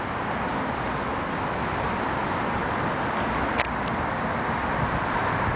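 Steady city street traffic noise, with a single sharp click a little under four seconds in.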